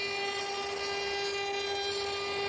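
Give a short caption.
1530 CNC wood router's spindle running with a steady high whine while its bit engraves letters into a wood board, with the hiss of the cut beneath it.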